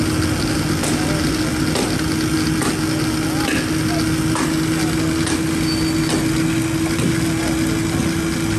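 Steady motor hum with sharp knocks repeating about once a second over street noise.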